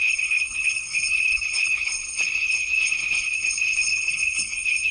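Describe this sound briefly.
Sleigh bells jingling steadily, shaken in a fast continuous shimmer.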